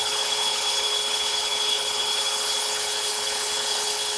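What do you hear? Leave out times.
CNC router spindle running at a steady high whine while its small carving bit cuts a decorative relief into wood, with no change in pitch or level.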